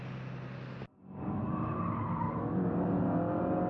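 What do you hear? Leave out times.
Classic touring car engines on a race circuit.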